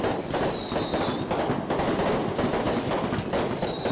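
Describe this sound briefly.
Fireworks display: rapid booms and crackling bursts of aerial shells.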